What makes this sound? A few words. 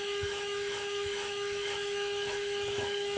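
car vacuum cleaner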